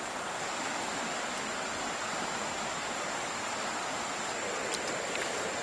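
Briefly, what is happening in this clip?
River water running steadily.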